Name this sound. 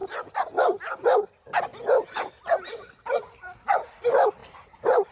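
dog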